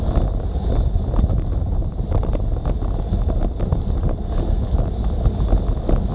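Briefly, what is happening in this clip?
Wind buffeting the microphone of a bike-mounted action camera in a fast-moving group of road cyclists, a steady low rumble with constant small thumps, mixed with road-bike tyres hissing on wet asphalt. A faint steady high tone sits underneath.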